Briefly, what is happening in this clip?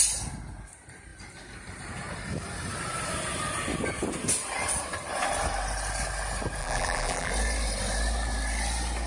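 Heavy diesel trucks driving past one after another.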